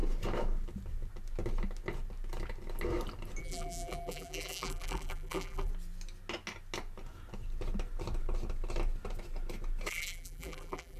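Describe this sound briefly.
Small screws being undone with a screwdriver from the hot air gun's cradle bracket. Irregular clicks and light metallic clinks come and go as the screws, screwdriver and bracket are handled and the screws are set down on a cutting mat.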